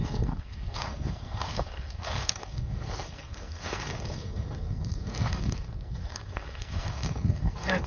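Footsteps through dry field stubble, with wind rumbling on the microphone.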